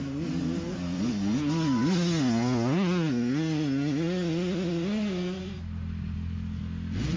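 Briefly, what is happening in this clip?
Several youth dirt bikes' engines revving up and down, shifting through the gears as the riders pass one after another.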